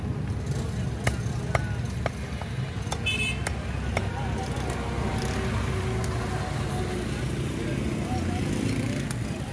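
A knife working a rohu fish against a wooden chopping block, with scattered sharp clicks and taps, over a steady low rumble.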